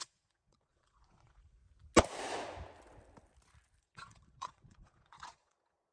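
A single pistol shot about two seconds in, its echo dying away over about a second. Two sharp clicks come right at the start, and a few faint clicks follow after the shot.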